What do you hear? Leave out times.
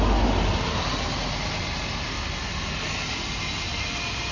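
Radio-controlled crawler truck's electric motor and gears whining, the pitch rising and falling with the throttle, inside a corrugated metal culvert pipe.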